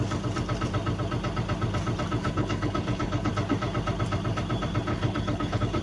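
A motor or engine running steadily, a low hum with a fast, even pulse of several beats a second.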